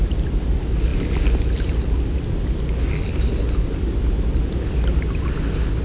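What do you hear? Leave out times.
Steady low rumble of wind buffeting the microphone, with a few faint light clicks.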